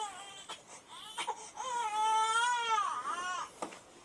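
A baby crying: a short wail ending about half a second in, then a longer, wavering wail lasting nearly two seconds from about two seconds in. A couple of sharp clicks fall between the cries.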